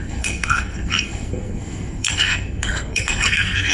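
Metal spoon clinking and scraping against a small ceramic cup while scooping out thick hung curd: a string of sharp, irregularly spaced clinks.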